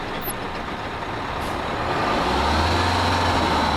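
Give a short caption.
Clicks and knocks of a metal equipment case being handled as its speaker grille panel is lifted off.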